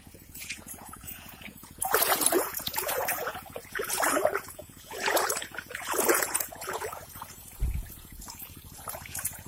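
Shallow water splashing in four or five strokes about a second apart, then a single low thump.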